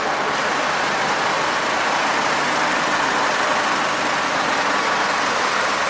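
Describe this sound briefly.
Steady rain falling on wet asphalt.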